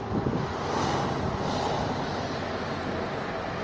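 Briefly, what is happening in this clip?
Street traffic noise: cars driving past on the road, with wind rushing on the microphone.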